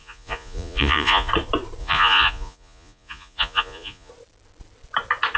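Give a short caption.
Typing on a computer keyboard: several short bursts of quick keystrokes with brief pauses between them.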